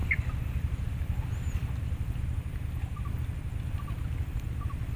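A few short bird chirps over a steady low rumble: one clear chirp just after the start, then several fainter ones later on.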